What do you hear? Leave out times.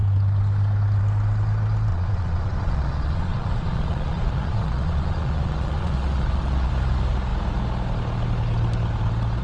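Cessna 172B's six-cylinder Continental O-300 piston engine and propeller running at low power, heard from inside the cabin on the ground before takeoff.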